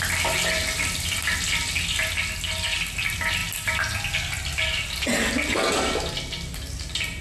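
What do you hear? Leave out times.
Hot oil sizzling in a frying pan as chicken pieces and salted pindang fish fry, with occasional clinks of a utensil against the pan.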